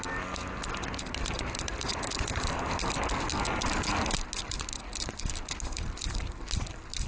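Rapid, irregular clicks and crackles from a webcam strapped to a dog's collar, knocking and rubbing as the dog moves over stony ground, with one louder click about halfway through.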